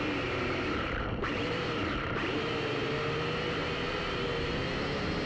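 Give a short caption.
Syma X5C quadcopter's small electric motors and propellers whining steadily, heard up close from the drone's own onboard camera, the pitch wavering up and down as the throttle changes.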